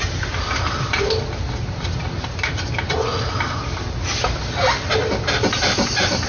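Light clicks, taps and scraping of hand work on a plastic intake manifold as its 8mm bolts are started by hand. The clicks come thicker and quicker from about halfway through.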